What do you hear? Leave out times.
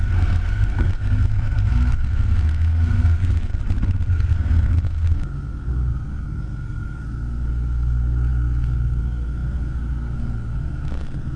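Car driving along a sandy dirt track: a steady low engine and road rumble picked up by a camera mounted on the front of the car.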